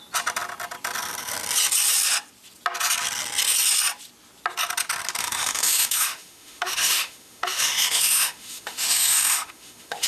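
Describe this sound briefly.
Hand scraper drawn along a wooden canoe paddle, stripping off old varnish.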